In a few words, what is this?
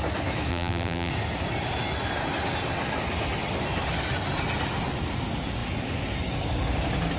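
freight train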